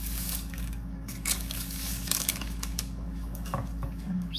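Light rustling of parchment paper with a few scattered soft clicks and knocks as cookies and decorating supplies are handled on a countertop.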